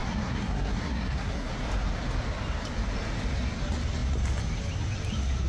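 Low, uneven rumble of outdoor background noise, with a few faint clicks.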